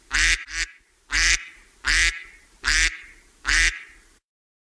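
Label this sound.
duck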